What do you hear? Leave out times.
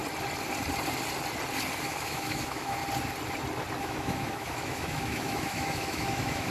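A large ship passing close, its engines giving a steady hum over water washing along the hull.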